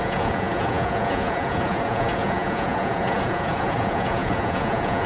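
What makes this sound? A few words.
loading mechanism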